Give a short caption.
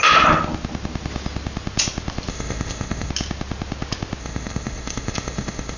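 Light metallic clicks and taps of small parts and tools being handled at a motorcycle carburettor.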